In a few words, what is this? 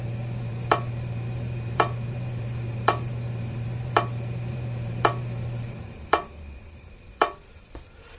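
electric fence charger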